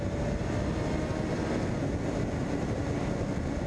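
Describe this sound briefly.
Motorcycle engine heard from onboard at track speed under heavy wind rush.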